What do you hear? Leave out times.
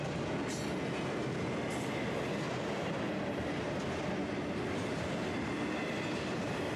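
Double-stack intermodal container well cars rolling past, a loud, steady rumble of steel wheels on rail with occasional clicks.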